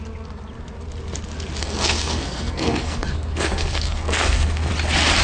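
Footsteps on dry dirt ground: a few separate scuffing steps, getting louder toward the end.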